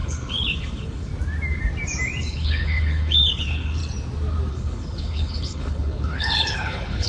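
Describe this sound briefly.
Songbirds chirping and singing in the trees, short calls and quick sweeping phrases overlapping throughout, over a low steady hum.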